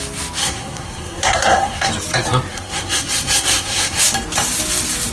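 Omelette sliding and scraping in a non-stick wok as the pan is shaken over the hob, a run of irregular rasping scrapes starting about one and a half seconds in and stopping near the end.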